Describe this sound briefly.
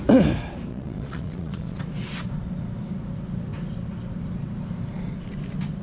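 A steady low machine hum runs under a few light clicks and knocks of handling in a workshop.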